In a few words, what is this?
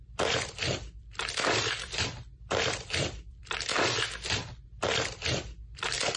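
slime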